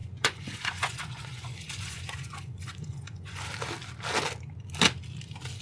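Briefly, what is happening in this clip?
A padded plastic bubble mailer being slit with a hobby knife and pulled open by hand, with tearing and crinkling in bursts.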